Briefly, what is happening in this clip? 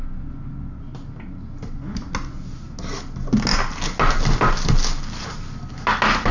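Hands opening trading card packs and handling cards and a metal card tin: wrapper crinkling and tearing, cards shuffling, and irregular sharp clicks and knocks.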